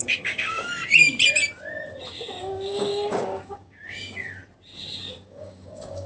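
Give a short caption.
Orange-headed thrush (anis merah) singing in four short, loud bursts of rapid, high twittering notes. The bird is just out of its moult and starting to sing freely again.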